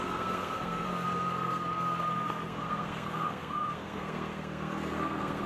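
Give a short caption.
Motorcycle riding along a road, heard through the camera's own microphone: the engine runs steadily as a low hum under heavy wind noise, with a thin, high, steady whistle that wavers slightly.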